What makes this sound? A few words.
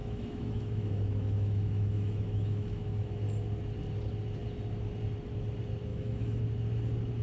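background rumble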